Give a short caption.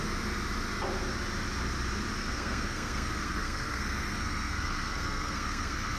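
High-pressure washer lances spraying water onto a truck's tarpaulin curtain side, a loud steady hiss over a low pump hum.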